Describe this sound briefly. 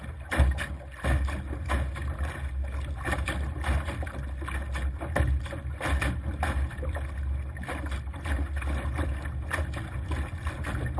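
Wind buffeting the microphone of a camera mounted on a Laser dinghy's deck, over water rushing and splashing against the hull as the boat sails fast through chop. The noise is steady and loud, with a dense crackle of spray throughout.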